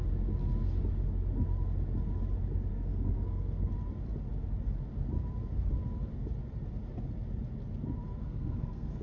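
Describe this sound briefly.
Steady low rumble of a car driving on a wet road, heard inside the cabin.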